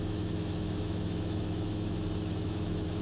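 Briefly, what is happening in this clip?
Gyrocopter engine and propeller running steadily in flight, one even drone that holds its pitch, over a steady rush of air.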